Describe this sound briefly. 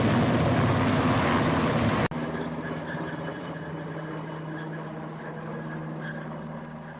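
Military helicopter hovering low while lifting an underslung cargo load, its rotor and turbine noise loud and steady.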